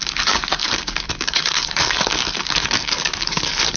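Foil trading-card booster pack wrapper crinkling and tearing as fingers peel it open: a dense, continuous run of crackles.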